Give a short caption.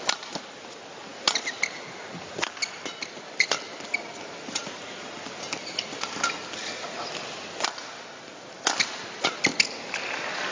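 Badminton rackets striking a shuttlecock in a rally.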